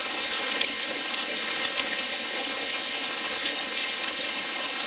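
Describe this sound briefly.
Steady sizzling hiss with a few sharp pops, from cooking over a burning Swedish torch log.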